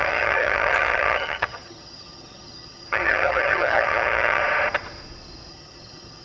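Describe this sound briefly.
Railroad radio transmissions over a scanner: two bursts of tinny, muffled voice.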